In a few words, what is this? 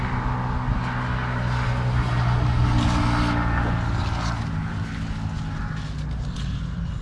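engine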